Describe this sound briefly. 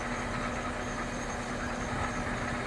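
Diesel earthmoving machinery running steadily at a working pace.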